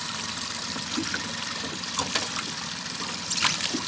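Water sloshing around an aluminium boat hull, with a few small splashes and drips from the fish held over the side, over a steady background noise.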